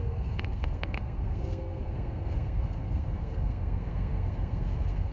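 Steady low road and engine rumble heard from inside the cab of a moving pickup truck, with a few faint clicks about half a second in.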